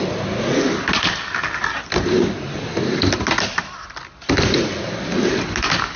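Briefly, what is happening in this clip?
Skateboard rolling back and forth on a mini ramp: the wheels rumble through the transitions, with sharp clacks as the board turns at the lip and comes back down.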